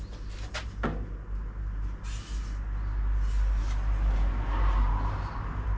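Wooden planks knocked and shifted against a timber frame: two sharp knocks about half a second in, then brief scraping, over a steady low rumble.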